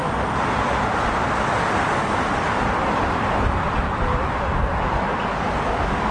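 Steady roar of passing road traffic, mixed with the low-thrust whoosh of a Eurofighter Typhoon's twin jet engines as it taxis away.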